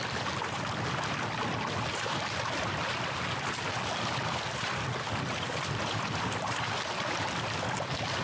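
Seaside wind and water: wind buffeting the microphone over lapping shore water, a steady low rumble with many small crackles.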